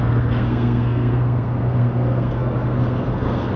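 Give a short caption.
A steady, loud, low engine drone that holds unbroken, with a hiss of noise over it.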